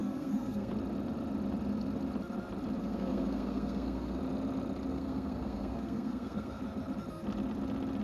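FDM 3D printer at work: stepper motors whirring as the print head moves around a ring-shaped part, over the steady hum of the cooling fans.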